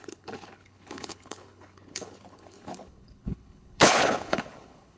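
A single sharp gunshot about four seconds in, with the bullet striking a panel of bullet-resistant glass; the report rings out for about half a second.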